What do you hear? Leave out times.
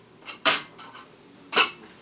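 Metal clanks from a metal scoop being handled against the steel catch bin of a Korean rice popping machine. Five sharp strikes at uneven spacing.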